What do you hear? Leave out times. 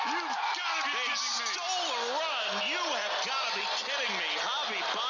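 Baseball stadium crowd: many overlapping voices shouting and cheering as a continuous loud din.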